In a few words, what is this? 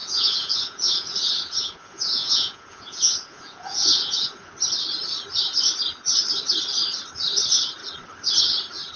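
house sparrow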